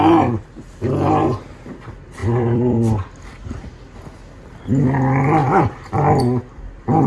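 Poodles play-fighting, with a series of about six short growls, each half a second to a second long, the longest and loudest about five seconds in.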